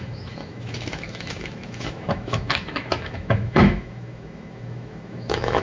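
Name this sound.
playing cards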